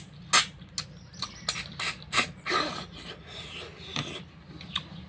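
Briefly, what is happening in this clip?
Close-up mouth sounds of sucking cooked snails out of their shells: a quick run of irregular short, wet sucks and slurps with chewing between them.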